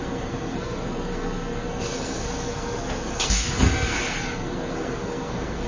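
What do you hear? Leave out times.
Steady hum of an MTA Metro-North M7 railcar's ventilation and onboard equipment, heard inside its small restroom.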